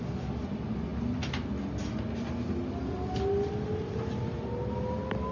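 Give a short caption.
Sydney Trains Millennium electric train accelerating away from a station: its traction motors whine in several tones that rise slowly and steadily in pitch, over a low rumble heard from inside the carriage.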